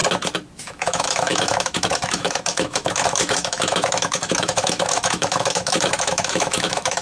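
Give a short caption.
Typing on a Topre FC660C keyboard in a Heavy-6 aftermarket case.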